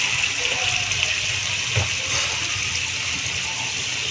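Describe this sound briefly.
Gulgule, balls of sweet jaggery and wheat-flour batter, deep-frying in hot oil in a kadhai: a faint, steady sizzle and bubbling.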